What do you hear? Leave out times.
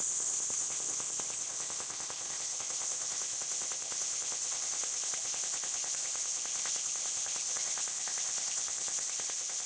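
Small scratch-built oscillating-cylinder model marine steam engine running on steam: a loud, steady hiss of steam with a fast, fine beat from the engine's exhaust.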